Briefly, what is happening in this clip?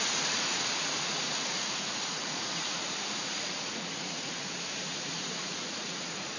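Water falling in a sheet down the face of a wall fountain, a steady rushing that grows gradually fainter.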